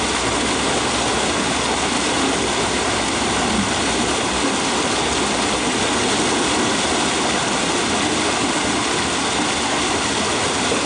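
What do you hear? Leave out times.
Water spilling over a fish-ladder weir and churning into the pool below: a steady rush of falling water.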